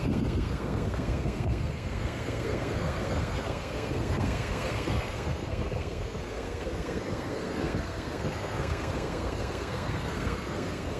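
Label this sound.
ocean waves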